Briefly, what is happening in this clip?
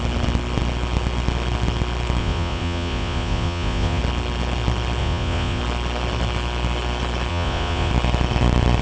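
Jacob's ladder running off a microwave oven transformer: the high-voltage arc buzzing and crackling between the copper wires over a steady mains hum.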